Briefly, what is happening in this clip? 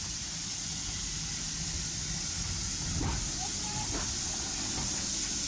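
Hawthorn Leslie saddle-tank steam locomotive moving slowly past with a steady hiss of steam over a low rumble, growing louder as it nears.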